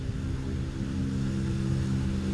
Gdańsk, Polska - Kunszt Wodny 1
Dźwięk nagrany podczas Pikniku realizowanego przez Instytut Kultury Miejskiej przy Kunszcie Wodnym